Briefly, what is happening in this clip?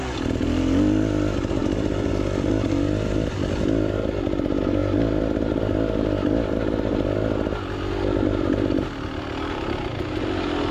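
Beta X-Trainer two-stroke dirt bike engine running as it is ridden along a trail, its note rising and falling with the throttle.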